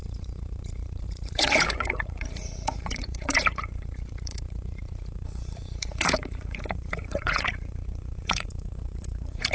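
Seawater sloshing and splashing against a waterproof camera at the surface of choppy sea, in short bursts every second or two over a steady low rumble, the camera then dipping under.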